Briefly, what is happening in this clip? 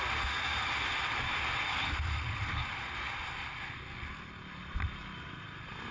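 Dirt bike engine running under throttle, heard through a helmet-mounted microphone with a rush of air.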